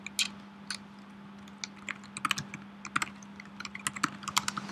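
Typing on a computer keyboard: irregular key clicks, coming quicker in the middle, over a faint steady low hum.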